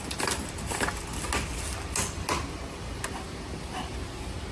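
Five or six light, sharp clicks and taps, one about every half second over the first two and a half seconds, then faint room tone.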